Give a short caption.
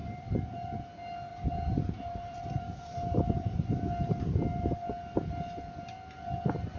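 Railway level-crossing warning bell ringing steadily in a pulsing tone.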